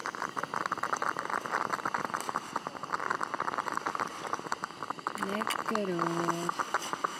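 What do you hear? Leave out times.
Stainless-steel moka pot on a gas-cartridge camping stove, sputtering and gurgling as the brewed coffee is forced up into the top chamber.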